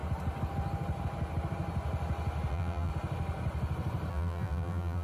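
Rice combine harvester's engine running steadily under load, with a fast, even low throb.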